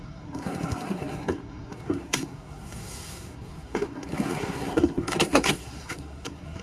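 Sewing machine stitching a patch onto a uniform jacket in two short bursts of rapid stitching, one about half a second in and one around four and a half seconds in. Single clicks from the machine fall between the bursts.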